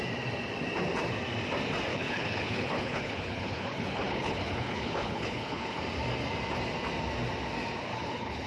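Rapid KL light-rail train pulling in alongside the platform and slowing: a high whine that falls slowly in pitch over a steady rumble, with a short wheel clack every second or so.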